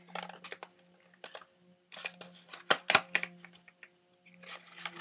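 Small package being opened by hand: packaging crinkling and clicking in several short clusters of quick clicks, over a steady low hum.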